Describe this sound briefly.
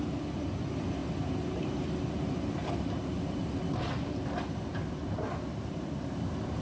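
JCB backhoe loader's diesel engine running steadily under load while the backhoe arm and bucket work loose earth. A few sharp metallic clanks stand out above the drone.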